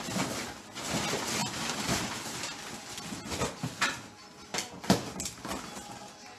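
Packing paper, plastic sheeting and cardboard rustling and crinkling as they are pulled off a new bumper, with irregular handling knocks and one sharp knock a little after four and a half seconds in.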